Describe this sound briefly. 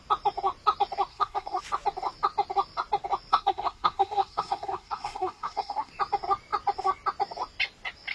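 Chukar partridge calling.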